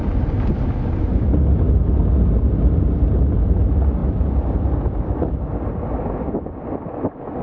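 Road and engine noise inside a moving Jeep SUV's cabin: a steady low rumble with some wind noise, dipping briefly about six and a half seconds in.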